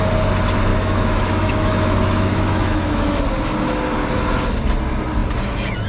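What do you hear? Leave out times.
Old Ford farm tractor's diesel engine running steadily under way, heard from inside the cab.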